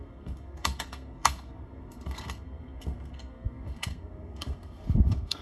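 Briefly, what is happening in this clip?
Irregular light clicks and taps of hard plastic being handled, a funnel being worked at a fuel jug's spout.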